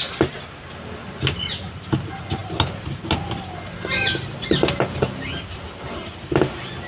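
Irregular sharp clicks and taps of steel tweezers on the metal antenna contact spring and frame of an opened itel keypad phone, about ten scattered ticks, as the lifted contact is pressed back into place.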